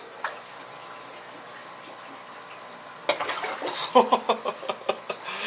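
A large aquarium fish lunging at a piece of chicken held at the water's surface: after about three seconds of steady background hum, a sudden burst of splashing and slapping water as it strikes and thrashes.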